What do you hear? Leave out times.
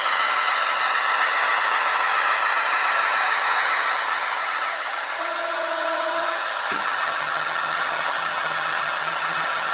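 Piko H0 model Kaluga diesel shunter with a sound decoder.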